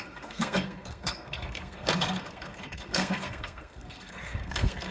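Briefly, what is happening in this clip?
Hanging plastic handholds on a playground ninja course knocking about, their metal fittings clanking and rattling as a child swings hand over hand across them.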